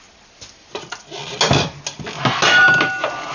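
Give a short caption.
Electric hand mixer running steadily.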